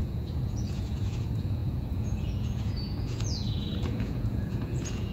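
Pond-side outdoor ambience: a few faint, scattered bird chirps, one gliding downward about halfway through, over a low, steady background rumble.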